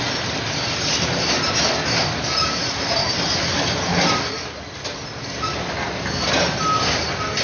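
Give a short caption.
Hydraulic excavators working a demolition site: diesel engines running under load, with repeated knocks and clatters of broken concrete and stone being scooped and dropped into a tipper truck.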